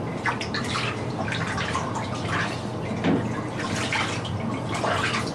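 Bath water splashing and dripping in a tub as a small child is washed, in short irregular splashes.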